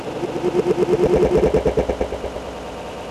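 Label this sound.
engine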